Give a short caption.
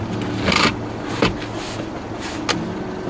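Mechanical clicks from a car's driver-seat adjustment lever being worked by hand.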